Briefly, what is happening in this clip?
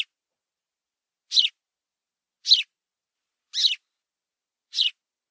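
House sparrow chirping.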